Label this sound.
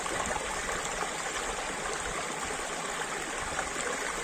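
stream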